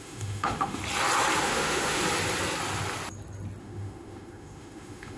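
Boiled vegetables with their cooking water tipped into a kadai of hot oil and fried onions: a sharp click, then a loud watery hiss and sizzle for about two seconds that stops abruptly, leaving only a faint low hum.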